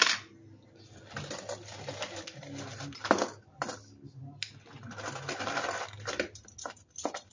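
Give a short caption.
Silver coins, among them a Peace dollar, clinking and clattering as they are handled and set down on a wooden board.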